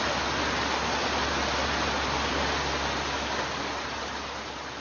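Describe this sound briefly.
Steady rush of water cascading over rocks in a stream.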